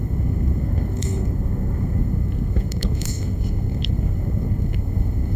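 Pet nail clippers snipping a cat's claws: two sharp clicks about two seconds apart, with a few fainter clicks between and after.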